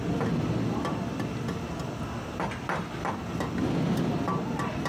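Irregular sharp knocks and clinks of metal striking metal, about nine over five seconds, some with a short ring, the loudest two near the middle, over a steady workshop background noise.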